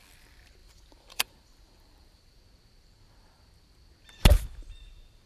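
Cast with a baitcasting rod and reel: a single light click about one and a half seconds in, then a sharp whoosh with a low thump near the end, the loudest sound. The cast is the one on which the badly tied lure comes off the line.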